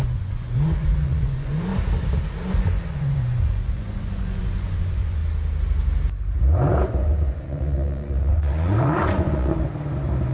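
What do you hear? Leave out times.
Range Rover P530's 4.4-litre BMW twin-turbo V8 running through a QuickSilver Sound Architect stainless steel valved exhaust. It idles between revs.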